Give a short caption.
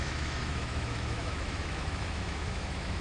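An engine idling steadily: a constant low hum with some background rush.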